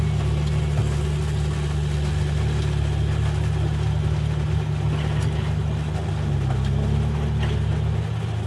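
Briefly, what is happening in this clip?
A diesel dump truck's engine runs steadily while the loaded bed tips its soil, its pitch shifting a few times.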